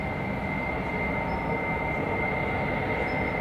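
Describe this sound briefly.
Steady mechanical rumble with a constant high-pitched whine over it, unbroken throughout.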